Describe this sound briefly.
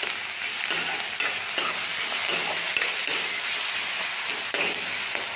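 Sliced potatoes and onion frying in hot oil in a metal kadai, sizzling steadily while a metal spatula stirs them, scraping and knocking against the pan at irregular intervals.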